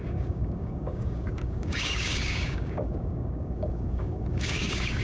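Spinning reel giving line in two short raspy bursts as a hooked sea bream pulls against it, over a steady low rumble.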